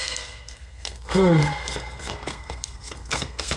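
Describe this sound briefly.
A tarot deck being shuffled by hand: a quick, uneven run of soft card clicks and slaps.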